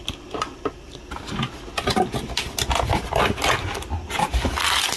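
Handling of a cardboard box and the packaging inside it: scattered light clicks and knocks, busier from about two seconds in, with a short scraping rustle near the end.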